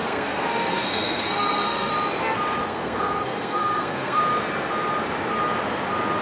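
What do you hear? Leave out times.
Jet engine noise from a Boeing 777-200's two turbofan engines as the airliner lines up and starts its takeoff roll.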